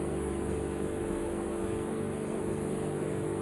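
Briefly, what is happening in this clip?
A steady low electrical hum over faint room hiss.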